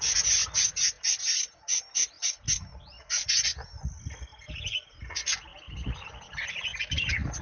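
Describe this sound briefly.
A flock of budgerigars chattering and chirping, with spells of fast ticking chatter and short whistles, and wings fluttering now and then.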